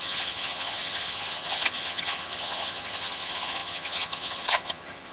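Film being hand-cranked back into its canister with the rewind knob of a Chinon 35mm camera: a faint, steady scratchy sound with small ticks, then a sharp click near the end followed by a few smaller clicks.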